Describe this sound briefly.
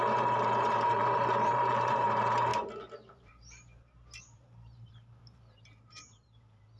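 Bench drill press running steadily as it drills a hole through a small metal plate.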